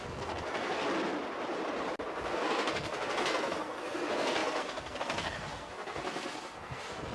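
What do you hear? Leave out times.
Amtrak passenger cars passing close by at speed: steel wheels clattering over rail joints in a quick clickety-clack, with a steady rushing roar that swells and dips regularly as each car goes by.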